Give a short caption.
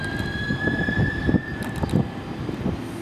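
New York City Subway A train running around a curve on elevated track.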